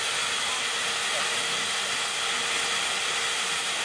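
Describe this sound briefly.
East Broad Top No. 15, a 2-8-2 Mikado steam locomotive, blowing off steam through its safety valve on top of the boiler: a steady hiss that does not change, the sign that the boiler is at full pressure.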